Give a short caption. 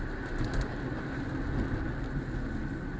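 Steady road noise of a car driving on a wet road, heard from inside the cabin: a low engine and drivetrain rumble under the hiss of tyres on water.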